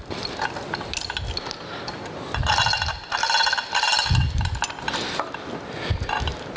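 Steel chain of a manual chain hoist clinking and rattling as it is handled while rigging a lift, with scattered metal clicks and knocks and a denser run of ringing chain clinks about two and a half to four seconds in.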